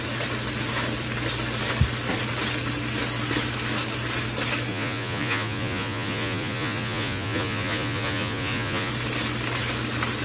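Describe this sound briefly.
Ribeye steaks sizzling steadily as they sear in a hot cast iron pan, with the faint crunch of a hand pepper grinder being turned over them.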